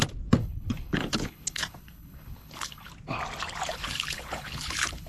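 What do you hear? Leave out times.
Water sloshing and splashing around a fishing kayak.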